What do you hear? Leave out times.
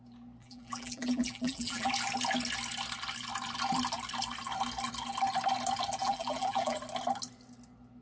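Water running from a tap in two long spells.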